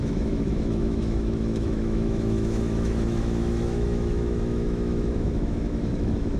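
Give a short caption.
Vespa PX 150's single-cylinder two-stroke engine running through a DRC Victory racing exhaust, its pitch rising and falling slowly as the revs change.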